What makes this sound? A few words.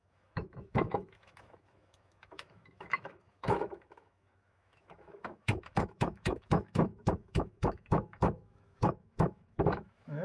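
hammer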